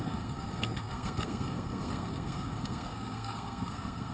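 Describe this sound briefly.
Bicycle ride noise from a handlebar-mounted GoPro Hero 2.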